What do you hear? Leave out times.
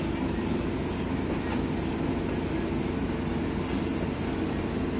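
Boat engine running, a steady low drone that neither rises nor falls.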